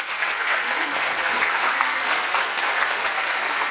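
Loud, steady applause from a clapping crowd, starting abruptly just before and running on without a break.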